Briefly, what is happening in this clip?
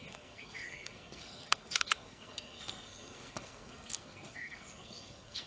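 Small birds chirping and twittering on and off throughout, with scattered sharp clicks and snaps from hands cleaning banana flower florets; the clicks are the loudest sounds.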